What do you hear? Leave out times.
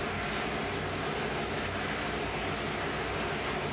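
Roots-supercharged 572 cubic inch big-block Chevrolet V8 running steadily on an engine dyno, its pitch holding level with no revving.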